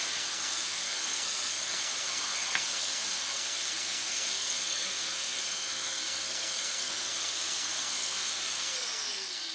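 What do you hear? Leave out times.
Vacuum cleaner motor starting up and running steadily with a high whine as it sucks dust through a hose and crevice tool.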